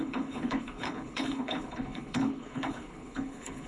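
Irregular metallic clicks and clatter from a four-jaw scroll chuck on a wood lathe as its key is worked to close the jaws onto a wooden block. The loudest click comes a little past halfway.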